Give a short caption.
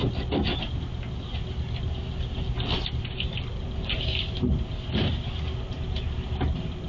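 Plastic mailer bags crinkling and cardboard boxes rustling, scraping and knocking as a stack of packages is handled, in irregular bursts with a few sharper knocks. Heard through a security camera's microphone.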